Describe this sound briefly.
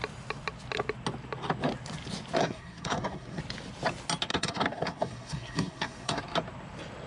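Box-end wrench clinking on a steel seat-bracket bolt as it is turned by hand: irregular metallic clicks and taps, with small clusters of them, as the seat is bolted down.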